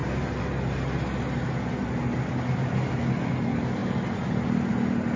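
Vehicles driving past on a street, a military 4x4 and then a minivan, with a steady low engine hum over road and traffic noise.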